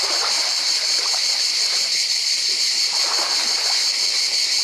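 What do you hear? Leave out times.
Cicadas buzzing steadily in a high, pulsing drone.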